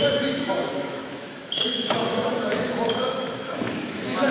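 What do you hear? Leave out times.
Basketball game on a hardwood gym court: the ball bouncing and thudding on the floor, short high sneaker squeaks, and players' shouts and calls, all echoing in the large hall.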